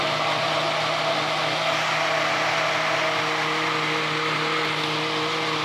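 Walita Delta Eletrônico blender motor running at a steady speed, blending a thick carrot cake batter of raw carrots, eggs and oil.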